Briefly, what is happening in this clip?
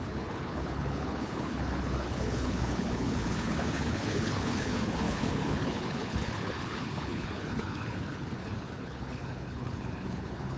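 Road traffic on a rain-soaked street.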